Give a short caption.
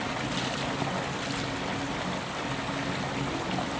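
Creek water pouring through a small gap in a stone dam, a steady rushing splash.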